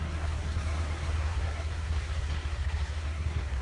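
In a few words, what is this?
footsteps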